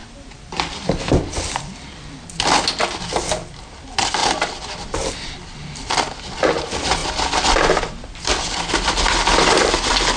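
Loose bedding material being poured and pushed through a funnel into a worm bin, in irregular rustling and scraping bursts with occasional sharp taps.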